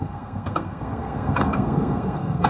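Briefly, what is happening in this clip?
Irregular sharp clicks and knocks from hand work on a lawn tractor's underside.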